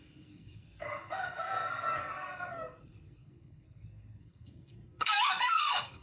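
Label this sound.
junglefowl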